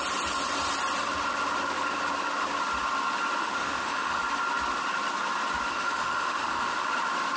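Benchtop belt sander running steadily, a constant motor hum and belt noise, as the rough edges of a glued EVA foam sword blade are sanded smooth.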